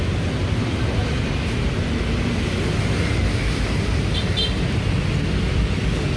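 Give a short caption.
Steady city road traffic: cars passing, with a constant low rumble.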